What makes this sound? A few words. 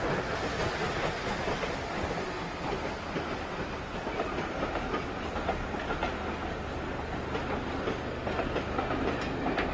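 steam train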